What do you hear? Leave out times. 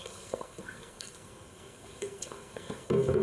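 Eating by hand: fingers picking at fried fish on a banana leaf and chewing, heard as scattered small wet clicks.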